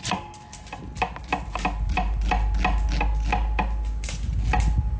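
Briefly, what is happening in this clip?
Kitchen knife chopping food on a cutting board.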